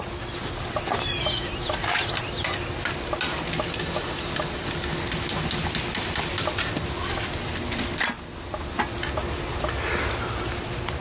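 Irregular crackling clicks and rustles of a black plastic nursery pot being handled, with one sharper knock about eight seconds in, after which it goes quieter.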